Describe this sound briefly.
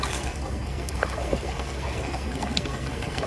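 Small sea waves lapping and trickling among shoreline rocks, with occasional short clicks.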